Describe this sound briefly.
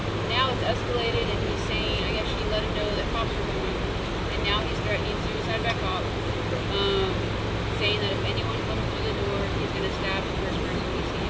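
Indistinct conversation among several people over a steady low hum of idling cars and passing road traffic.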